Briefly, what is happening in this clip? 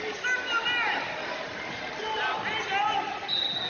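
Wrestling shoes squeaking on the mat during a wrestling bout: many short squeaks, on and off throughout. Shouting voices and the din of a large hall lie under them.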